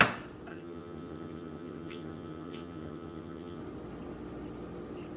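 A kitchen knife set down on a wooden cutting board, a sharp double knock, followed by a steady background hum with a few faint ticks as an avocado half is peeled by hand.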